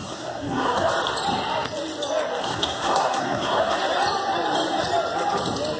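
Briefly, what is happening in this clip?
Basketball dribbling on a hardwood gym floor during live play, the bounces set against steady spectator and bench voices.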